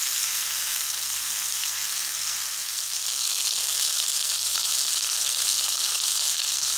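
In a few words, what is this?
frying steak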